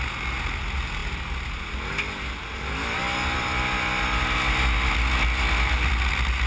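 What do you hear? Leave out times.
Can-Am Maverick side-by-side's engine being driven hard on dirt.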